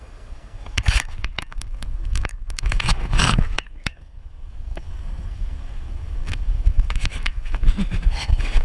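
Close-up scraping and clicking as hands, climbing rope and gear rub and knock against a tree trunk and the camera, over a low rumble. The sound comes in two bouts: a dense one from about half a second in, and a more scattered one from just past halfway.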